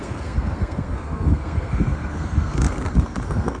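Outdoor background noise: a low rumble with irregular soft low thumps that cuts off abruptly near the end.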